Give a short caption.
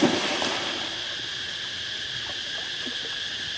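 Monkeys swimming in shallow water.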